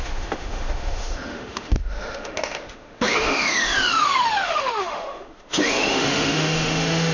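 Hose and handling clatter with one sharp knock, then an electric pressure washer's motor switches on about halfway through, its whine falling away for a couple of seconds. It then runs steadily under load while its jet sprays an ATV wheel.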